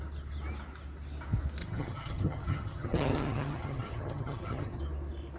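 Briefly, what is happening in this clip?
Handling noise from hands working on the excavator starter motor's wiring.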